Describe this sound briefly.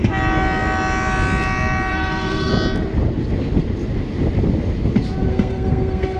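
Coach wheels clattering over rail joints on a moving express train hauled by a WDM-3A diesel locomotive.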